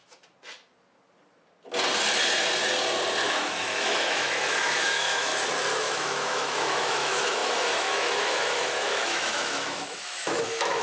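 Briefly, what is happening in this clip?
Reciprocating saw cutting through the steel roof pillar of a car body shell.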